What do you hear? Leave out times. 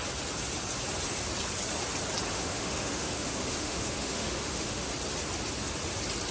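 Winter rainstorm.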